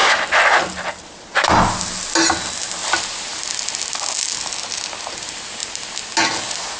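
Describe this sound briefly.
Crunchwrap frying in a stainless steel skillet: a soft sizzle under repeated scrapes and knocks of a plastic slotted spatula against the pan.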